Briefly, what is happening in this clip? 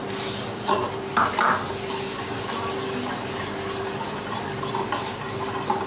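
A wire whisk stirring sugar into beaten eggs in a glass bowl, with a few light knocks of the whisk against the glass, over a steady hum.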